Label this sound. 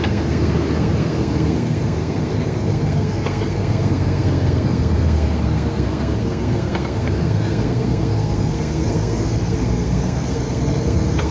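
traffic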